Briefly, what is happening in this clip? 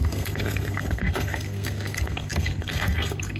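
Tabby-and-white cat eating wet food from a bowl close up: irregular wet chewing, lapping and smacking clicks as it bites and chews the chunks.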